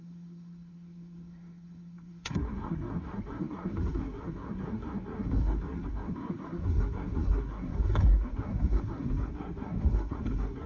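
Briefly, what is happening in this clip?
Cold start of a BMW E46's 2.0-litre four-cylinder diesel in hard frost. After a few clicks, a steady low hum and a short beep.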